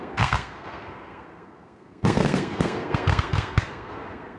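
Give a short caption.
Aerial fireworks bursting and crackling: a dense, rapid run of bangs and crackles.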